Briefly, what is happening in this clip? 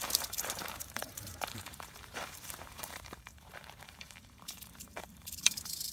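Dry desert brush and gritty ground crunching and crackling in an irregular run of small clicks as it is walked over and prodded with snake tongs.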